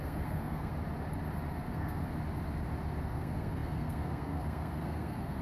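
Pumper fire engine's diesel engine running steadily to drive its fire pump while it pumps water supplied from a hydrant: a loud, even drone.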